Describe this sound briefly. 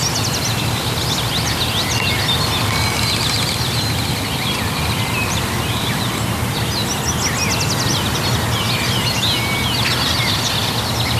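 Songbirds chirping.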